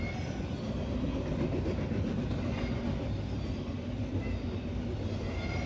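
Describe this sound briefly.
Double-stack intermodal freight train's well cars rolling steadily past: a continuous rumble of steel wheels on rail, with brief high squeaks here and there.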